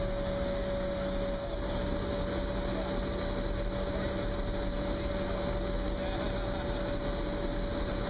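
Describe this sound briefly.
Loud, steady machinery noise of an industrial boiler room: a large boiler plant running, with a steady low hum and a steady higher tone over the din.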